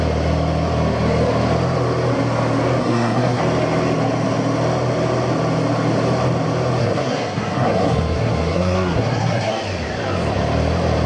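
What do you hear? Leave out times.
Triumph Tiger Sport 660's 660 cc inline three-cylinder engine starting and settling into a steady idle.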